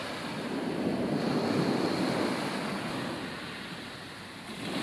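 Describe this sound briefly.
Sea waves breaking and washing up a beach.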